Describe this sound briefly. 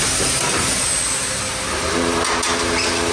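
Knocks and clanks of tyre-changing work on a car.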